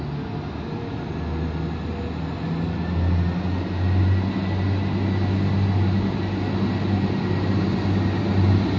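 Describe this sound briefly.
Class 175 diesel multiple unit running into the platform, its engines humming low and growing steadily louder as it nears.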